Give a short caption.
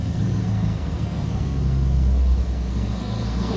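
Cars driving slowly past.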